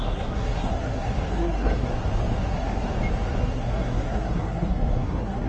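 Steady airport ambience: a continuous low rumble and hiss with distant voices and a faint steady hum.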